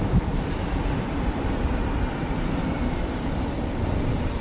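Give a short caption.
City road traffic heard from the saddle of a bicycle: motor vehicles running and passing close by over a steady low rumble.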